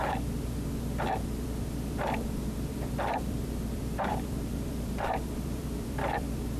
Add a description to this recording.
Two clocks that are slightly out of sync placed side-by-side in my friend's apartment